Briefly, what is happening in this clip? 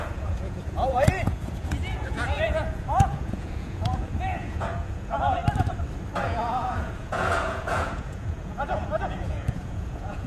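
Football players shouting and calling to each other during a game, with a few sharp thuds of the ball being kicked.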